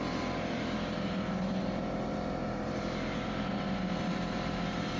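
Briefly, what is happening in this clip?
Doosan Lynx 220LC CNC lathe running under its program, its spindle turning at speed. It gives a loud, steady sound of several held tones over a hiss.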